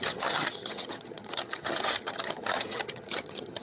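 Foil wrapper of a baseball card pack crinkling as it is torn open by hand, loudest in the first second, then continuing in smaller crackling bursts as the cards are pulled out.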